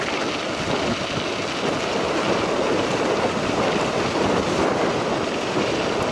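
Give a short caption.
Mountain bike rolling along a dirt road: a steady rushing noise of tyres on gravel, with a few sharp clicks and rattles.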